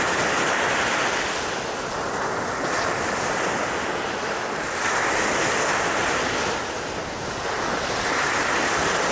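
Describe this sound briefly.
Sea waves breaking and washing up a sandy beach.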